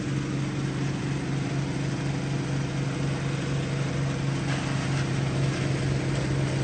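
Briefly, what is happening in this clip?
Straw chaff cutter running with a steady motor hum while its blades chop green fodder stalks.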